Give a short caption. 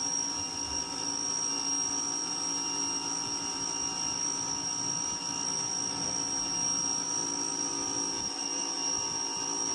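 Ryobi electric pressure washer running steadily while its wand sprays water onto concrete, a constant hum with a high steady whine over it.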